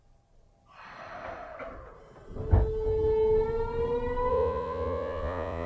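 Kyoto Municipal Subway Tozai Line 50 series train pulling away: a short hiss about a second in, a thud near three seconds, then the VVVF inverter traction-motor whine rising steadily in pitch as the train accelerates.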